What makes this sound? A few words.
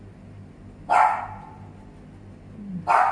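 dog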